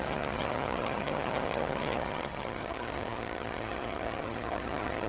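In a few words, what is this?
freight train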